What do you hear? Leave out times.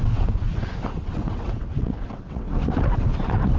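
A horse's hoofbeats, heard from on its back as it is ridden along a dirt and grass farm track: a steady run of dull clip-clops.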